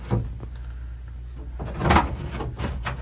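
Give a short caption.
Scattered light clicks, taps and knocks of hand work inside a drag race car's cockpit, over a steady low hum.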